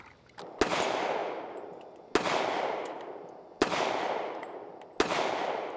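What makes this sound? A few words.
pistol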